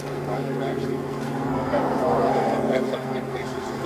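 A steady low mechanical drone of several held tones, swelling a little in the middle, with a man talking over it.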